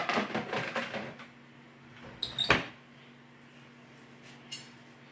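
Kitchen items clattering for about a second, then a short squeak and one sharp bang about two and a half seconds in, like a cabinet door shut, over a steady low hum.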